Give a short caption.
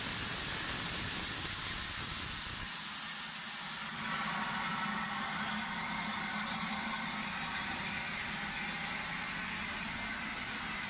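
Loud, steady hiss of steam escaping from L&YR 0-6-0 steam locomotive No. 52322.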